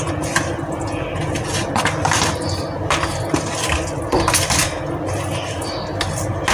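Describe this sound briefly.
Metal spoon tapping and scraping against plastic food tubs while chicken pieces are mixed in their marinade.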